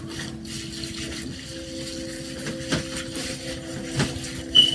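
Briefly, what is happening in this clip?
Clear plastic being crumpled and rubbed by hands, giving soft crinkling and rustling, over faint steady low tones.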